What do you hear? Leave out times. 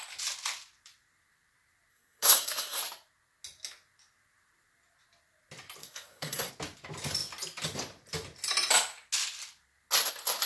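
Dillon RL550B progressive reloading press being cycled by hand to load .223 cartridges: metallic clanks and clicks from the press stroke, with brass cases and bullets clinking.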